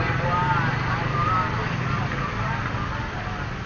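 A vehicle engine running steadily at low revs, with the faint chatter of a crowd of people.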